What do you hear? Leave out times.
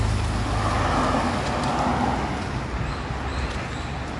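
Street ambience.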